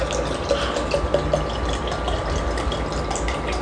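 A drink poured in a thin, steady stream from a plastic bottle into a tall glass, splashing into the liquid as the glass fills.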